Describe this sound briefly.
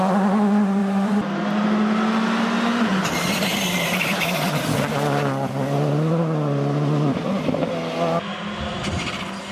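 A Škoda Fabia R5 rally car's 1.6-litre turbocharged four-cylinder engine driven hard through several passes. Its pitch repeatedly climbs and drops back at each gear change.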